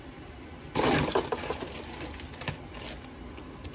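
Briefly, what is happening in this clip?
Plastic sprues of chrome-plated model-kit parts clattering and rattling as they are handled and set down on a cutting mat.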